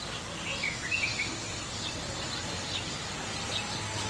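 Outdoor ambience: a few short bird chirps about a second in, with scattered faint high ticks over a steady low background rumble.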